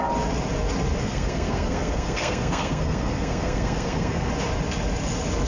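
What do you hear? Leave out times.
Bakery workroom noise: a steady low machinery rumble.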